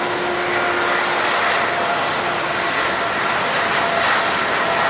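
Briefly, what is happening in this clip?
Airliner engines running: a steady, even rush of noise with a thin, steady whine in it.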